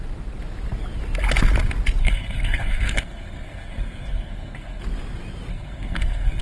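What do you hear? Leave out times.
A hooked bluefish splashing and thrashing at the surface against a boat's hull as it is held by the leader and unhooked. There are two bouts of splashing.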